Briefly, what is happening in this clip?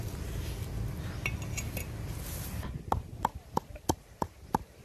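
A cleaver slicing lemongrass stalks on a wooden chopping block: quick, uneven knocks of the blade through the stalks into the wood.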